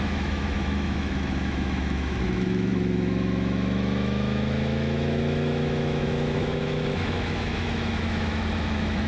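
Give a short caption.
Yamaha MT-10's inline-four engine under way.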